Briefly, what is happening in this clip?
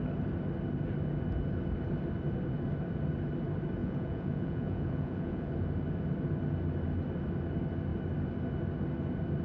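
Steady cabin noise of a jet airliner on the ground: the engines running at idle with a faint steady high whine over an even rumble and hiss.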